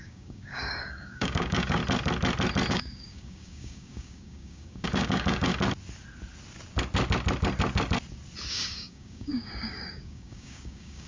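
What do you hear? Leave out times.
Someone pounding hard and fast on a wooden door.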